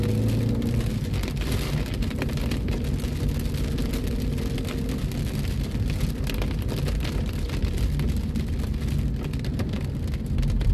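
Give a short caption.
Heavy rain drumming on a moving car's roof and windshield, heard from inside the cabin over a steady low rumble of engine and tyres on the wet road.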